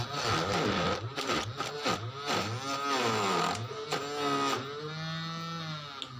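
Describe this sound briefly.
Small 12 V DC motor spinning a cutter blade inside a homemade plastic-box chilli cutter, chopping green chillies fed into it. Its whine keeps rising and falling in pitch as the chillies load the blade.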